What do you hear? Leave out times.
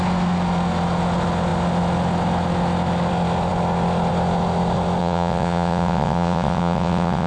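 Royal Enfield Himalayan's 411 cc single-cylinder engine running steadily under way.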